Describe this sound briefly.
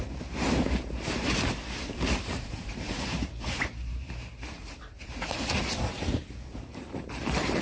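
A bag being handled and opened by hand: irregular rustling and scraping with sharp clicks and knocks.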